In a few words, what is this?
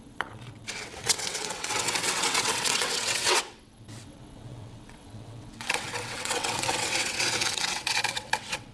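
trowel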